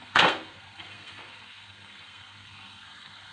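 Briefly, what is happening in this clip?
A wooden spoon knocking against the rim and sides of a speckled nonstick pan while rice pilaf is stirred and fluffed. There are a few scattered single knocks.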